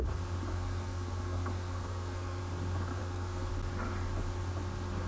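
Steady low electrical mains hum with a faint hiss underneath, and one short knock about a quarter of a second in.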